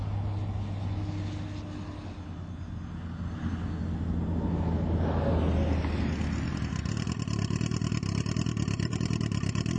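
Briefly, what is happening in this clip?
Turbocharged Suzuki Hayabusa inline-four motorcycle engine idling.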